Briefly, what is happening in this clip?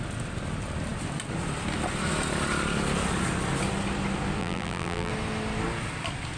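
Motor vehicle traffic passing on the road.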